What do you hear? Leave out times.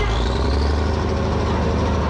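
Caterpillar 977 crawler loader's diesel engine running just after starting, its speed rising and falling several times. Faint high squeals come and go.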